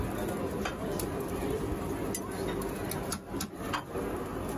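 Metal serving tongs clicking and clinking against a ceramic plate as doner meat and sides are plated, several sharp clicks over a steady kitchen din.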